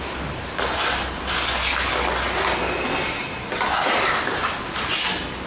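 Soft scuffs and rustles of a cardboard phone box being handled as its lid is opened and the inside reached into, several short brushes about a second apart.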